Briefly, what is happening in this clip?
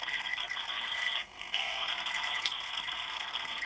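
Loud hissing static from a phone's speaker as a call is placed.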